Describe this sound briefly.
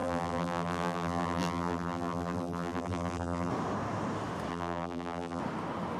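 Steady city road traffic: cars passing on a nearby street, a continuous rumble with low engine hum that swells now and then.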